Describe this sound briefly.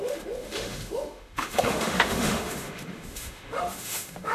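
A tied-up dog barking and whining in bursts at someone reaching toward it with a long pole to unhook its lead, with loud barks scattered through.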